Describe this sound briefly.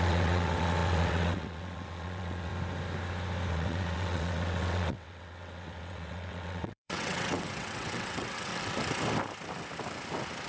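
Engine-driven machinery running steadily outdoors.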